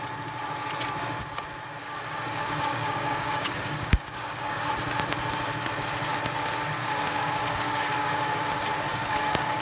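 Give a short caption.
Metal lathe cutting a large steel disc.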